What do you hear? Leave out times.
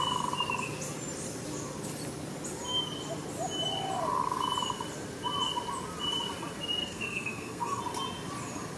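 Wild birds calling.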